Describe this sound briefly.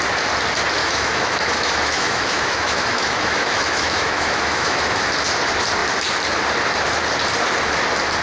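Heavy rain falling steadily, with many small drop ticks on a corrugated roof.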